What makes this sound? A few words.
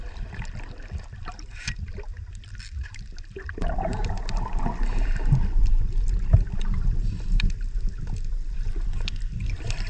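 water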